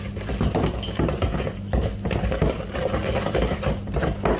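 Wooden spoon mixing a stiff butter, sugar and flour mixture in a glass bowl: irregular scrapes and knocks of the spoon against the glass.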